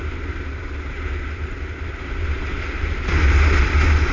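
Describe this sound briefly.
Dual-sport motorcycle riding along a dirt trail and gravel road, its engine running under heavy wind buffeting on the camera's microphone.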